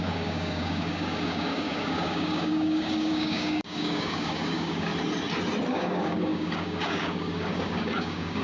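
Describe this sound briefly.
Hitachi crawler excavator's diesel engine running steadily under load while it works, with a steady higher-pitched tone joining the engine drone for stretches and a few short knocks as soil and bucket drop into the dump truck bed.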